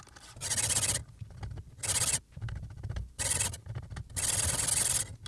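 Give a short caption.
Metal parts of a knife-sharpening jig clicking, knocking and sliding as a chef's knife is clamped and the guide rod fitted.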